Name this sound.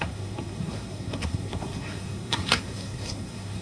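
plastic model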